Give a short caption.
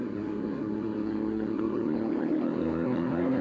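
Ducati Monster 1100's air-cooled L-twin engine running under way.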